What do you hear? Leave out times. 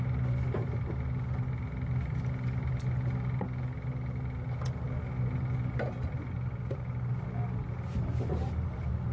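A steady low mechanical hum, with a few short sharp clicks and taps as circuit boards and tweezers are handled on the rubber bench mat.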